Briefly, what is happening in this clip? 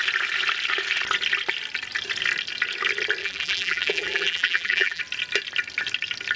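Curry leaves sizzling and crackling vigorously in hot coconut oil in a wok, with dense spattering pops that keep up as they fry.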